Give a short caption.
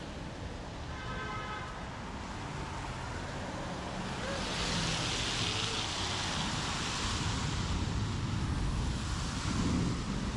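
Road traffic running past on rain-wet streets, a steady noise with a deep low rumble.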